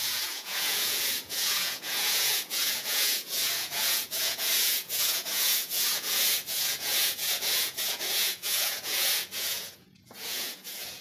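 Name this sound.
scrub brush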